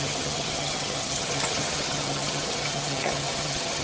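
A steady hiss with a faint low hum under it, and a few light clicks of a spoon against a stainless steel bowl as whipped cream is scooped out.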